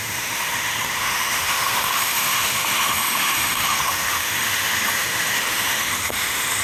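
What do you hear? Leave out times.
Small battery toy motor driving a train of interlocking plastic gear bricks, giving a steady whir of meshing plastic teeth.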